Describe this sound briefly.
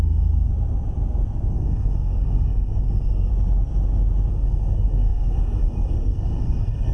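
Cessna 182RG's six-cylinder Lycoming O-540 engine and propeller droning steadily in the cabin on final approach.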